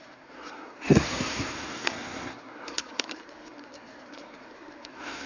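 Two breaths blown onto a hot, softened vinyl record to cool it: the first, louder one about a second in, the second near the end. A few light clicks come in between.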